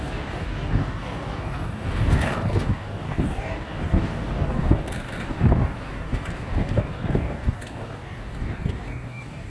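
Engine and road noise of a moving vehicle heard from inside it, a steady low rumble with uneven louder swells.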